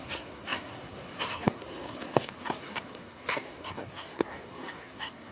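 Long-haired toy Chihuahua making short snuffles and small mouth sounds while it is petted, mixed with irregular rustling and clicks close by.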